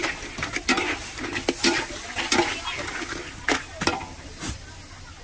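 Irregular clatter of hard objects being handled, a quick run of sharp clicks and knocks that thins out near the end.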